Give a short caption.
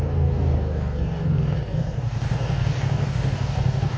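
Ducati Streetfighter V2's L-twin engine.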